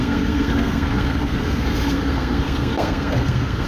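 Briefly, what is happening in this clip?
Covered pot of curry chicken simmering on a low burner, under a steady low hum.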